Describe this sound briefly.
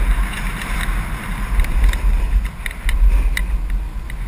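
Wind buffeting an action camera's microphone as a snowboard slides down a groomed run: a steady low rumble with the hiss and scrape of the board on snow, and scattered small knocks.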